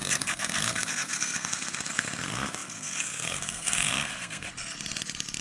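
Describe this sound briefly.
Gasoline-converted Super Tigre 4500 single-cylinder two-stroke engine of a large RC aerobatic plane, turning a 22x8 propeller as it taxis along the runway.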